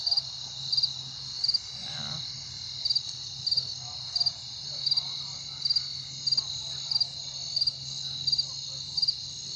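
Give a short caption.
Insects chirping.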